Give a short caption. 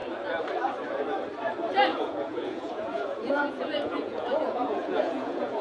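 Continuous overlapping chatter of many voices, the players and onlookers around a football pitch talking and calling out at once.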